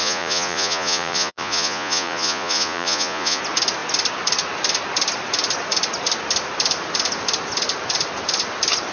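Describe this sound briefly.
Hummingbird calls.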